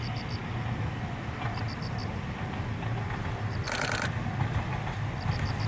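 Open-air field ambience: a steady low rumble under a high chirp of about four quick notes that repeats every couple of seconds. About four seconds in comes one brief, loud rattling burst of four quick strokes.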